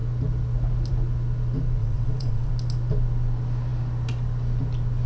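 A computer mouse clicking several times at irregular intervals, over a steady low hum.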